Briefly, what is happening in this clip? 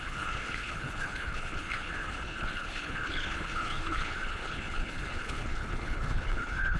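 Bicycle rolling over wet asphalt, with wind and road rumble on the handlebar-mounted camera. Over it runs a steady, wavering high squeak.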